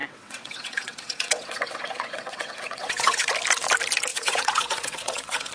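Hands mixing chicken pieces with a wet spice paste in a bowl. Irregular wet squelching and clicking, louder in the second half.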